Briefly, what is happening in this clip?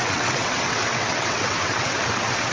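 Floodwater pouring over the lip of a small concrete weir and churning over rocks below.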